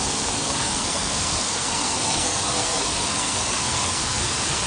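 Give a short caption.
A steady, even hiss, brightest in the high range, with a few faint held tones now and then.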